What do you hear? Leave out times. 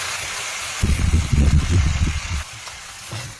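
Food sizzling in hot oil in a pan.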